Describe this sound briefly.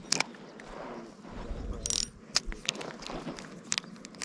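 Light, irregular clicks and crunches of a spinning rod and reel being handled and cranked during a slow retrieve.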